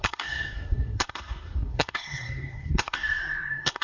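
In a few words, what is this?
gunshots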